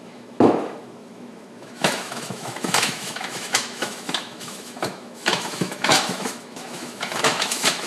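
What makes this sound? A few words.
carton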